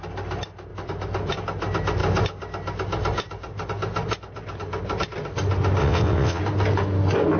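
An engine running steadily with rapid clicking or clattering over it, louder from about two-thirds of the way through.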